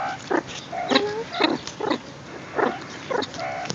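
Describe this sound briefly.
Meerkats calling at the wire while being hand-fed.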